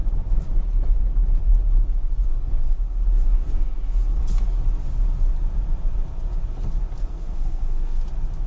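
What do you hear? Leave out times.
A car driving along a rough rural road: a steady low rumble of engine and road noise, with brief hissing swells a few times.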